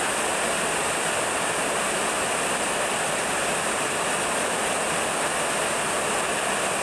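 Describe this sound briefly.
Heavy rain falling steadily, a loud even hiss that does not let up.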